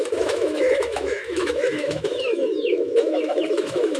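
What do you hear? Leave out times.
A flock of domestic pigeons cooing continuously, many low overlapping coos, with scattered clicks and brief higher chirps over them.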